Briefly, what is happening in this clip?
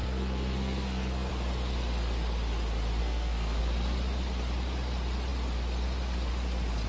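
Unimog camper truck's diesel engine running steadily at low revs as it wades through a glacial river, over the even hiss of the rushing water.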